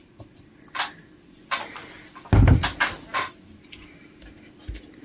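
Hand-handling of a cordless hot glue gun and card parts on a craft table: scattered light clicks and taps, with a louder knock about two and a half seconds in, over a faint steady hum.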